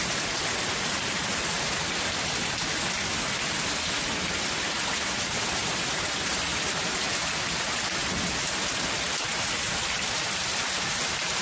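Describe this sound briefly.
Light rain falling steadily on zinc sheeting, an even hiss with scattered ticks of single drops.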